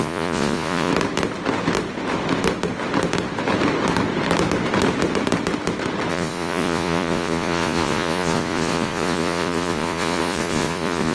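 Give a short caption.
Fireworks display: a lull with only steady background noise.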